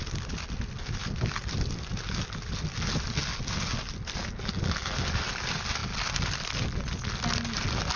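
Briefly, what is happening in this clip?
Plastic packaging crinkling and rustling as a parcel is unwrapped by hand, an irregular rustle throughout.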